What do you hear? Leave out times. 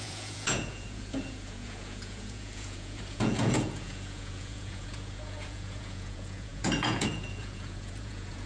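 Dishes clattering at a kitchen sink: a metal tray and a plastic basin knocked and set down in several short bursts of clatter over a steady low hum.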